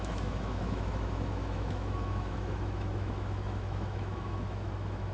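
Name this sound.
construction machinery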